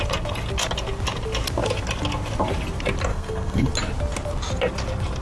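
Lug nuts being unscrewed from a Tesla wheel: scattered light metallic clicks and ticks, with a few sharper clicks.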